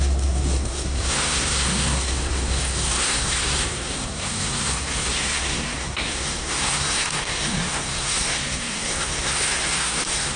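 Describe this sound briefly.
Hands in plastic food-prep gloves kneading raw ground beef with spices and chopped onion in a glass bowl: a steady squishing and rustling with a few faint clicks.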